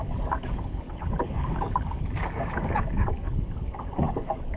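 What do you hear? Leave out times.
Choppy lake water slapping and splashing against the hull of a bass boat, with irregular knocks over a steady rush of wind on the microphone.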